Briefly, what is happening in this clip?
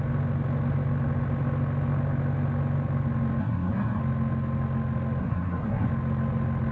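Rotax 503 two-stroke twin engine of a light experimental aircraft running steadily at low power on final approach.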